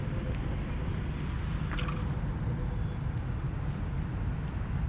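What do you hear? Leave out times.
Steady low rumble of city traffic mixed with wind on the microphone.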